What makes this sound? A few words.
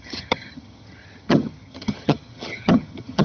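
knocking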